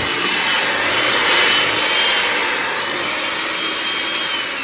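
Electric hand mixer running steadily, its beaters whipping cream cheese and sour cream in a bowl: a whirring motor with a thin high whine. Near the end the whine starts to fall in pitch as the motor winds down.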